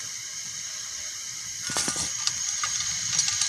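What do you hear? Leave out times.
Soft ghee being scraped from a steel bowl into a warming aluminium karahi with a silicone spatula.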